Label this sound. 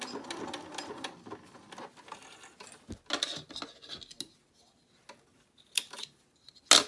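sewing machine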